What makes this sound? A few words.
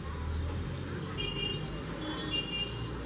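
sparrow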